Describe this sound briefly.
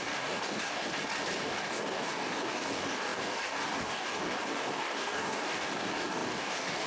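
Train running along the track, its wheels clattering over the rails in a steady rumble.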